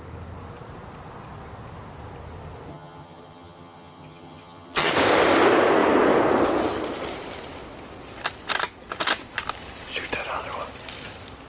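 A single muzzleloader rifle shot about four and a half seconds in: a sharp crack followed by a loud boom that rolls away over two to three seconds. A few short sharp clicks follow a few seconds later.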